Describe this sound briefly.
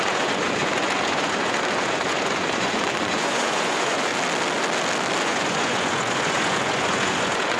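Helicopter engine and rotor noise heard from inside the aircraft: a steady, loud rush.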